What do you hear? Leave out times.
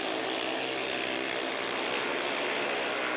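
Speedway bikes' 500cc single-cylinder methanol engines running flat out as three machines race around a shale track, a steady loud engine drone with several overlapping notes.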